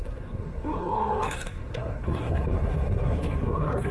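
Short vocal calls, each rising then falling in pitch, come about a second in and again near the end, over a steady low rumble.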